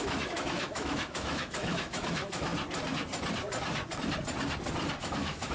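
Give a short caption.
Giant De La Vergne single-cylinder oil-burning engine running: a rhythmic mechanical knocking and clattering from its valve gear.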